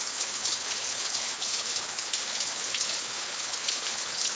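Steady, soft rain-like hiss with a fine crackling patter and no clear pitched source.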